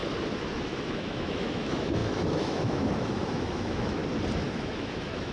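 Sea surf washing against a rock jetty, with wind on the microphone; it swells a little louder for a moment about one and a half seconds in.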